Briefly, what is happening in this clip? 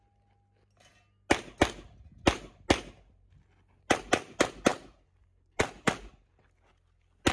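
Pistol shots fired in quick pairs and short strings.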